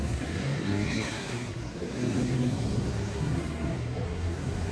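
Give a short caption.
Street traffic: car engines running and accelerating.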